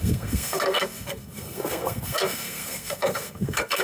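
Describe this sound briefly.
A wrench turning the nut on an air-brake caging bolt, with repeated metal-on-metal clicks and scraping in irregular strokes. The tightening draws back the spring in the spring brake chamber, caging it to release the parking brake.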